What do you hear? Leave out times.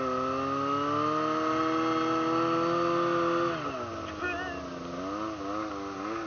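Snowmobile engine running under a working throttle.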